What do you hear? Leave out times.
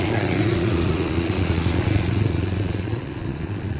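A motorcycle engine running close by.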